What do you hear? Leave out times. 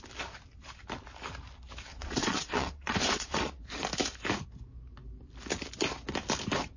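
Thick, glossy pink slime, a clear base swirled with white glue slime, squeezed and stretched by hand. It makes many sharp clicks and bubble pops at irregular intervals.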